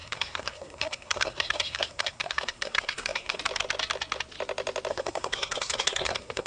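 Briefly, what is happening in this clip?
Rapid typing.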